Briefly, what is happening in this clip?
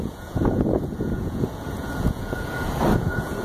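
Gusty wind buffeting the microphone, in uneven surges.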